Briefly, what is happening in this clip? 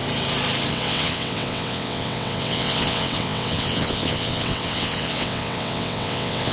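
Electric angle grinder running with an abrasive disc, grinding the steel blades of a push reel mower's cutting cylinder to sharpen them.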